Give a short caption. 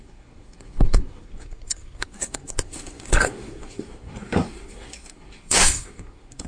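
Close-up scraping and tapping of small cleaning tools on an iPhone's metal frame around the ring/silent switch, working dirt out of the slot. The sound comes as separate short strokes and sharp clicks with pauses between them.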